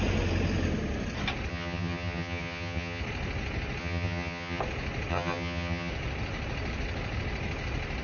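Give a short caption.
Diesel engine of a backhoe loader running as it drives down steel trailer ramps.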